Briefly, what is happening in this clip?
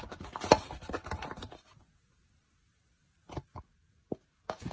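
Foil and plastic wrapping crinkling and tearing as a chocolate surprise box and its toy packet are opened by hand.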